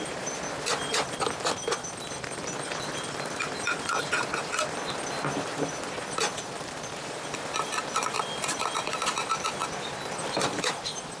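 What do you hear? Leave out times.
Metal ladle and spatula clinking and scraping against a wok in bursts of quick strokes as minced beef and tomatoes are stirred, over a steady hiss from the simmering sauce.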